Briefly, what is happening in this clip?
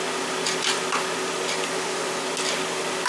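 Crumb topping being sprinkled by hand into aluminium foil pie pans: light, irregular clicks and crinkles of the foil, over a steady low hum.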